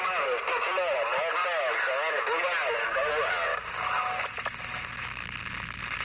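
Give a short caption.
Voices received over a CB radio's speaker, thin and band-limited under constant static.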